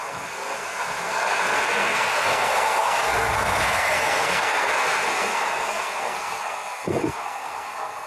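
EN57AKM electric multiple unit passing at speed: a rushing sound of wheels and air that swells about one and a half seconds in, stays loud for a few seconds as the cars go by, then fades as the train moves away.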